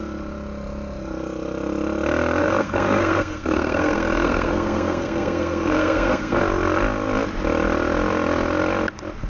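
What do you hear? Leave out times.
2005 Honda 400EX ATV's single-cylinder four-stroke engine running under way on a dirt trail, its note rising and easing as the throttle is worked. Occasional sharp knocks and rattles from the quad riding over the rough ground.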